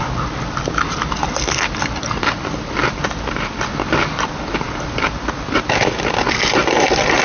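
A man biting into and chewing a piece of battered fish and chips close to the microphone: scattered small crunches and mouth clicks, busier around five and a half to six and a half seconds in.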